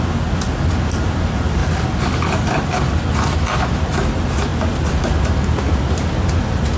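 A cat clawing a sisal-rope scratching post: a cluster of faint, quick scratchy rasps and clicks from about two seconds in until about four and a half seconds, over a low steady hum.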